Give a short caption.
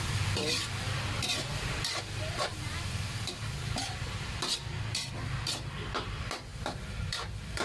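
Chopped pork sizzling as it sautés in a steel wok, stirred with a metal spatula that scrapes and clicks against the pan many times throughout.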